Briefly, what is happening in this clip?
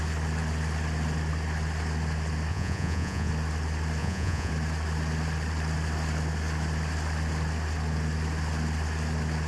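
Small boat's motor running steadily under way, a constant low drone with water hissing along the hull.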